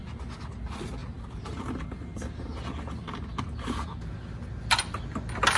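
Hand tools and small metal parts being handled, with faint scattered clicks and scratches. Sharper clicks and clinks come from about four and a half seconds in.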